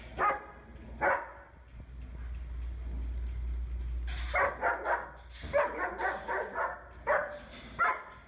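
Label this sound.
dog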